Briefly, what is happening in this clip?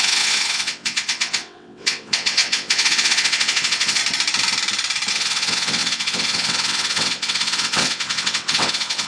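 Ratchet winch being cranked to load a rope, a fast, continuous run of pawl clicks.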